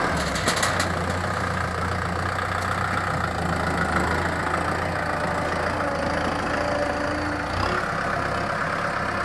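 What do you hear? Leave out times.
Kubota M6040 SU tractor's four-cylinder diesel engine running steadily while its front blade pushes soil.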